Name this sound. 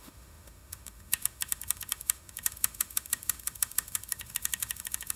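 keyboard switch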